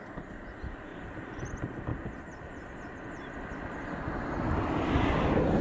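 A road vehicle driving past, its engine and tyre noise swelling steadily to a peak near the end, then starting to fade.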